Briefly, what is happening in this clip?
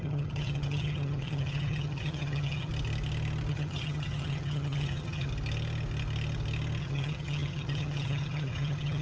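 1942 Farmall H tractor's four-cylinder engine running steadily, loud at the seat.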